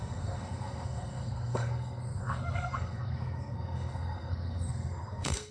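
A single sharp shot from a scoped air rifle, about five seconds in and by far the loudest sound.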